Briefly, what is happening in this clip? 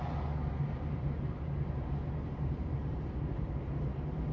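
Car driving on a multi-lane road, heard from inside the cabin: a steady low engine and road rumble.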